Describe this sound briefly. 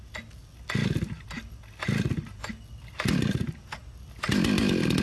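STIHL MS 651 two-stroke chainsaw being started.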